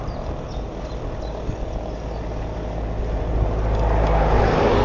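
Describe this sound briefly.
Cars passing one after another on the road alongside, each swelling and fading as it goes by, over a steady low rumble of wind on the microphone.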